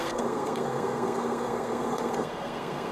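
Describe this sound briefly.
Light metal clinks and taps as steel frame parts and tools are handled, a couple of sharp ones standing out, over a steady background hum.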